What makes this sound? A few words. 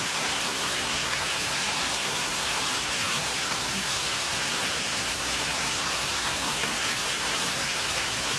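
running water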